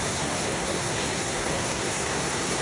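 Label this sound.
hiss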